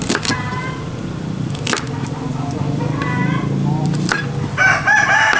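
A knife chopping through a bundle of yardlong beans onto a plastic cutting board, four sharp chops a second or more apart. A rooster crows in the background in the last couple of seconds.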